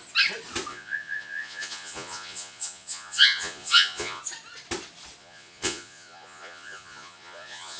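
Jack Russell Terrier puppies yipping and whining: a few short, high yips at the start, a held whine about half a second in, more yips around three and a half seconds in, then quieter whimpers, with sharp light clicks throughout.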